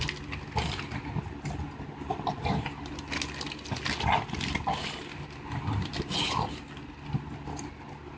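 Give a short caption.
American bully dog eating raw pork taken from a hand: irregular wet smacking, licking and mouthing clicks, with little real chewing. A steady low hum runs underneath.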